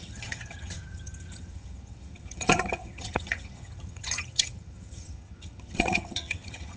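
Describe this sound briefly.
Cauliflower florets being washed by hand in a steel bowl of water: splashing, sloshing and dripping.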